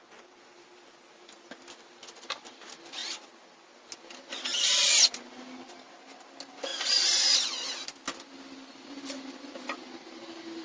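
A handheld power drill running in two short bursts, each about a second long and about two seconds apart, with small knocks of wood being handled around them.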